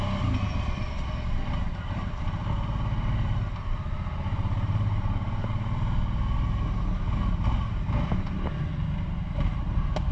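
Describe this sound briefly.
Kawasaki Brute Force 750 ATV's V-twin engine running under way on a trail.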